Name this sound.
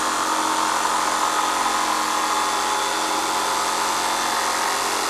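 jigsaw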